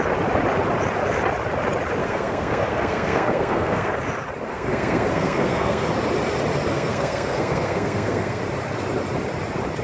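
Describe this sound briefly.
Steady road and traffic noise from a moving vehicle in city traffic, with wind rushing over the microphone.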